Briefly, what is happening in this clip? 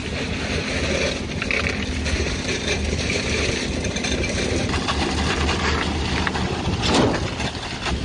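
CIFA truck-mounted concrete boom pump running steadily while pumping concrete.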